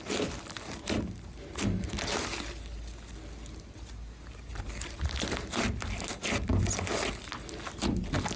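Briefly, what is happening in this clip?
Glossy slime being kneaded, squeezed and stretched by hand: sticky squishing with many irregular sharp pops and clicks, broken by a few brief lulls.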